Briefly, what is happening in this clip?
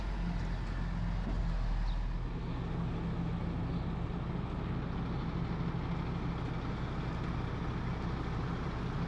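Heavy diesel engines running as a truck tows a boat on a low trailer.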